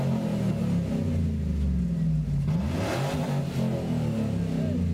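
A vehicle engine revving up and down, loud, with a quick climb in pitch about three seconds in.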